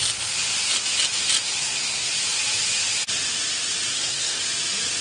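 A steady, loud hiss with no clear pitch, broken by a single short click about three seconds in.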